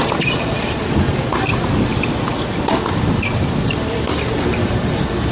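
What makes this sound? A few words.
tennis ball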